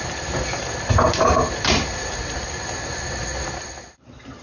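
Light kitchen handling sounds: a few soft knocks and clinks about a second in, over a faint steady hiss. The sound cuts out to silence near the end.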